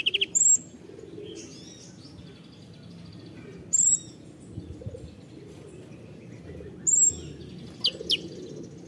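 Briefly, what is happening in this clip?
Van Hasselt's sunbird (kolibri ninja) calling in short bursts of sharp, high chips and falling whistles.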